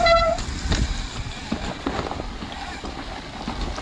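Mountain bike rolling down a wet, muddy trail. Wind buffets the microphone while the bike rattles and knocks over bumps. A brief high squeal comes right at the start.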